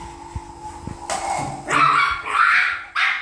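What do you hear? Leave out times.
Yorkshire terrier puppy barking.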